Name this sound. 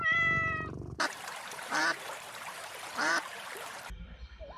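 animal calls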